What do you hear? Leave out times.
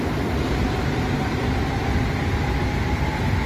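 EN57FPS electric multiple unit pulling out and accelerating past.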